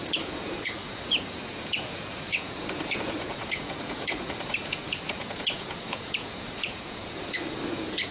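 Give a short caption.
Newly hatched bird peeping as it breaks out of its egg.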